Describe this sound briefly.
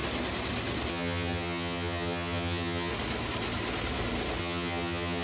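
Farm machinery running steadily: a John Deere 8430 tractor's diesel engine idling together with a grain auger conveying seed into the drill's hopper, a continuous low drone with mechanical noise.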